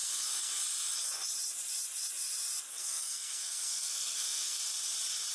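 Compressed air from an airline hissing steadily through a Badger 155 Anthem airbrush body via a quick-disconnect plug, blowing out any bits left after a new needle bearing was fitted. The hiss cuts off at the very end.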